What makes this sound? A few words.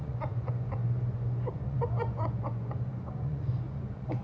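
toddler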